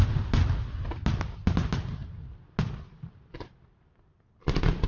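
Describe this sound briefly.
Aerial firework shells bursting in quick volleys of sharp bangs with rumbling tails.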